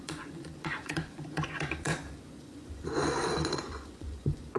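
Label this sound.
plastic bag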